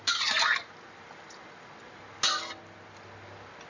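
Metal spatula clattering and scraping against a wok for about half a second, then a single sharp clank with a short metallic ring a couple of seconds later.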